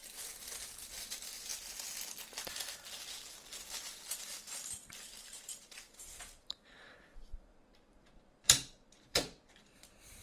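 A small plastic bag of spare keycaps crinkling as it is handled and opened. Near the end come louder handling sounds and two sharp plastic snaps about a second apart, as a keycap is pried off the keyboard.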